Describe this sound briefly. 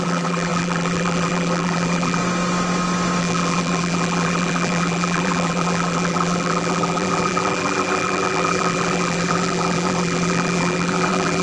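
Rice husk grinding machine running steadily, its belt-driven electric motor and grinding rotor making a loud, continuous drone with a few steady whining tones.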